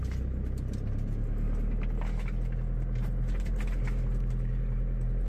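Car engine running and road noise heard from inside the cabin as the car drives off: a steady low hum whose note changes about a second in, with faint scattered clicks.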